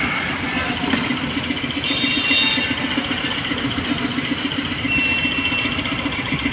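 A steady engine hum with a fast, even throb, as of an idling motor. Two faint short high tones come about two and five seconds in.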